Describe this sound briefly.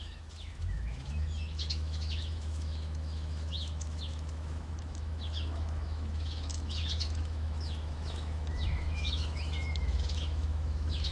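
Small garden birds, house sparrows and goldfinches, chirping and twittering, with many short high chirps throughout over a steady low hum.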